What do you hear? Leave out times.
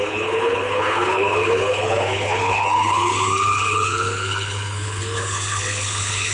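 Electric honey extractor with a top-mounted motor.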